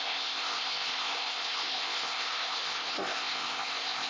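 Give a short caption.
Mixed vegetables sizzling and simmering in a pot on the stove: a steady hiss, with a few light clicks.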